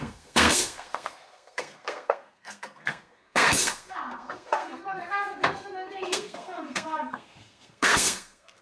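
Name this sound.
nail gun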